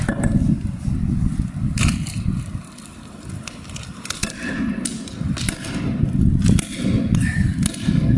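A mallet smashing a Samsung touchscreen mobile phone on a concrete floor: a run of sharp knocks and cracks in the second half, over a steady low rumble.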